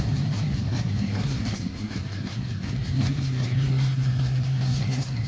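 An engine running steadily at idle, a low drone with fine rapid ticking over it.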